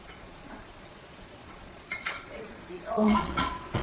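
Metal tubes of a clothes rack clinking and knocking together as they are handled, a few light clinks about two seconds in, then louder knocks near the end.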